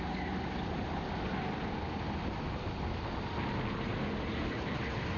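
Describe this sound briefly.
Honda GX200 single-cylinder four-stroke kart engine running under racing load, its pitch rising and falling as the kart accelerates and slows through corners.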